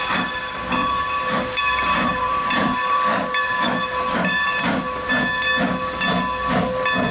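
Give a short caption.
Great Western No. 90, a 2-10-0 steam locomotive, working a train with a regular exhaust chuff over a continuous hiss and steady tone of escaping steam.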